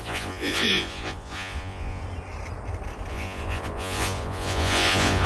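Scissors cutting through a paper template, with the paper rustling: a few short, crisp snips over a low, steady rumble, the loudest near the end.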